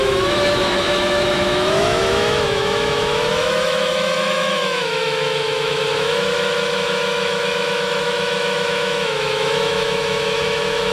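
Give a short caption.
FPV quadcopter's electric motors and propellers whining steadily, several close tones together.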